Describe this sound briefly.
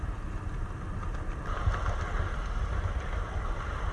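A 7.5-inch gauge ride-on train running along its track with a steady low rumble.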